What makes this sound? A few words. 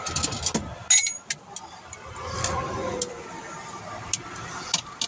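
highway traffic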